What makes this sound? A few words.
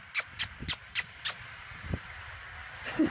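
clicks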